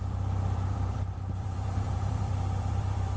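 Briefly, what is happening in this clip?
Light airplane's engine and propeller running steadily in cruise-climb power, heard as a loud, low, even drone inside the cockpit.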